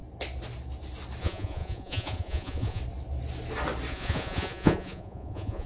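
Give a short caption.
Scattered light clicks and knocks of a white desk part being handled and fitted to a glass-topped desk.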